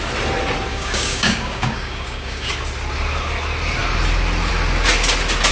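Dump truck's engine running while its raised bed tips out a load of sand; the low engine drone grows louder about three and a half seconds in, with a few short knocks along the way.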